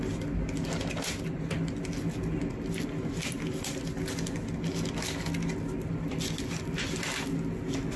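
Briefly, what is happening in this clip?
Hands rubbing an oily spice paste into whole sea bass on baking paper: soft, wet squishing and pattering.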